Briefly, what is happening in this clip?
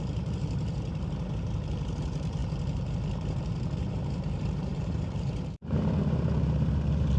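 Vintage propeller aircraft engines running at taxi power, led by the radial engine of a North American T-6 Texan trainer.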